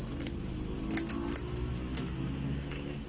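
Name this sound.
combination lock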